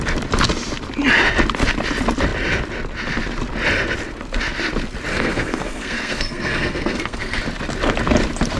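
Whyte S150 mountain bike rolling over a loose, rocky trail: tyres crunching on stones with a steady clatter of rattles and knocks from the chain and frame.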